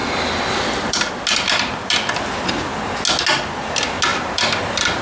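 Ratchet wrench being worked to tighten a bolt: short, irregular runs of sharp metallic clicks, two to four at a time.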